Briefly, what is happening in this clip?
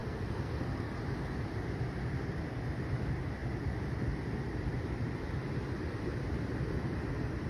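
Muddy flash-flood torrent rushing down a stony river bed: a loud, steady, deep rush of water.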